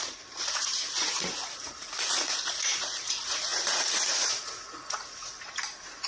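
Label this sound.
plastic wrap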